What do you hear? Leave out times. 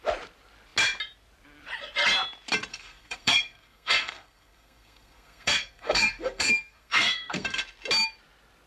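Curved swords clashing in a sword fight: a long series of sharp metallic clangs with a ringing tone, struck in quick flurries of several blows separated by brief pauses.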